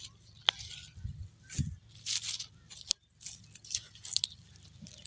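A hand scrabbling in dry, crumbly soil and pulling carrots up through straw mulch: irregular crunching and rustling of earth, dry grass and carrot tops.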